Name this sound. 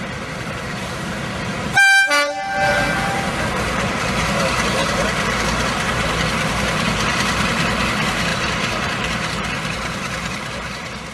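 diesel locomotive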